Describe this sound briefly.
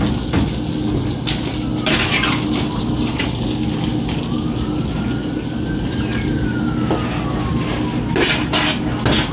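Metal spoon clanking and scraping against a metal tray and a skillet as chicken pieces are spooned into the pan: irregular clatters.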